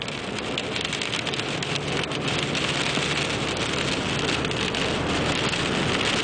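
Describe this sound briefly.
Precipitation hitting the windshield of a moving car, heard inside the cabin over steady road and wind noise.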